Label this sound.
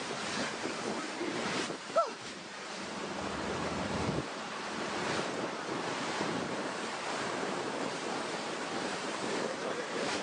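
wind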